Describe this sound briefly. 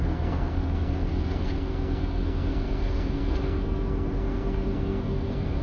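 Scania N230UD double-decker bus heard from inside the lower deck, its five-cylinder diesel pulling away from a stop and running on at speed. A low engine rumble runs under a whine that climbs in pitch several times as the bus gathers speed, with a few brief rattles from the body.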